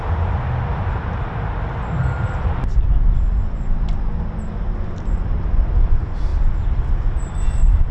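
Outdoor street ambience: a steady low rumble with faint, short bird chirps. It changes abruptly about two and a half seconds in, as at an edit, and cuts off suddenly near the end.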